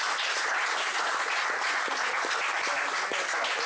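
Audience clapping and applauding steadily.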